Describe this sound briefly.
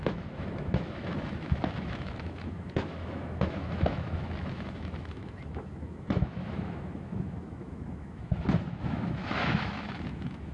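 Aerial fireworks display.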